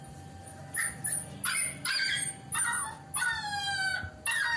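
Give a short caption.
Puppies whining and yelping.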